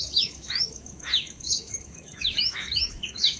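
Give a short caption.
Small songbirds chirping and twittering busily: a dense run of rapid high notes and quick downward-sweeping calls, over a steady high-pitched insect drone.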